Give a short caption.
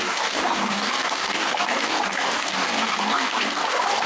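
Steady trickling, running water, like a small stream, with no breaks or changes. It is the masking bed of a subliminal affirmations track; the affirmations meant to lie beneath it are not heard as words.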